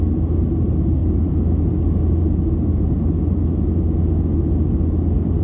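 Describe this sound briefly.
Steady cabin noise of a Boeing 737-700 in flight, heard from a window seat over the wing: its CFM56-7B turbofan engines and the airflow make an even, low drone.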